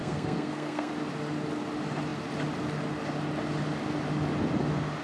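Passing bulk carrier's machinery humming steadily in a low drone, over wind and rushing water; the hum drops out near the end.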